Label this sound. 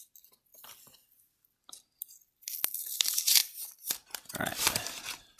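paper strap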